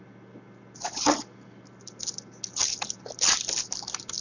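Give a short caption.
A 2010 Topps Unrivaled football card pack being torn open by hand.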